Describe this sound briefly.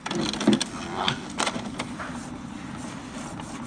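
Epson L385 inkjet printer running a nozzle check print.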